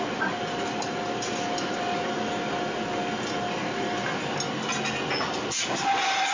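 Steady rumble of heavy forge-shop machinery with a held drone running through it. About five and a half seconds in there is a short break and a sharp metallic knock, as a steel top tool is set onto the hot forging.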